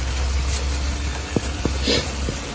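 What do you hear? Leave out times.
Salt being shaken from a canister over a pan of simmering curry.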